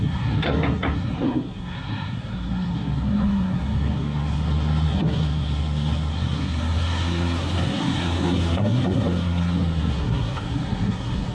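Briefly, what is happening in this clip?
Diesel engine of a JCB 426Z wheel loader running and revving under load, its pitch rising and falling as the machine works.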